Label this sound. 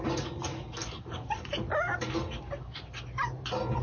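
puppy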